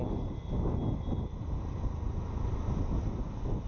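Steady low rumble of a motorcycle being ridden: engine and road noise mixed with wind on the bike-mounted microphone.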